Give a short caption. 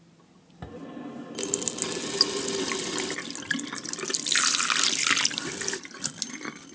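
Tap water running into a bathroom sink and splashing onto the metal drain plug, recorded close up with a handheld microphone.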